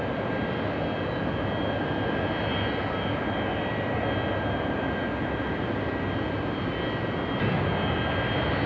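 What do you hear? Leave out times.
Jet airliners' engines running as they taxi: a steady rushing noise with high, steady whining tones.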